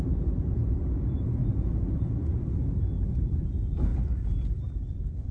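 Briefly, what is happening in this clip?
Steady low rumble of a car's engine and tyres heard from inside the cabin while driving a rough, potholed road.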